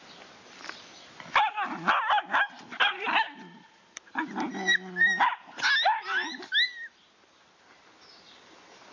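Dogs barking and yelping in a busy, overlapping run of calls that starts about one and a half seconds in and stops about six and a half seconds in, ending on a few short rising-and-falling yelps.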